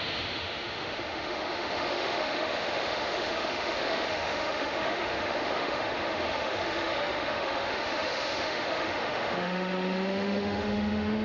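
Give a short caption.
Airliner engines running loud and steady.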